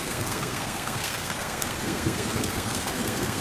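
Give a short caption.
Steady, even rain hiss, falling on hard wet surfaces.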